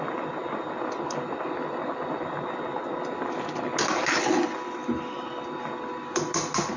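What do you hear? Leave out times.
A pot of boiled dal and lobia beans simmering, with a steady bubbling.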